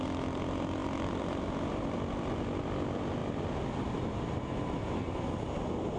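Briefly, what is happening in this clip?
2006 Yamaha Raptor SE quad's single-cylinder four-stroke engine running hard at speed, heard close from the rider's helmet.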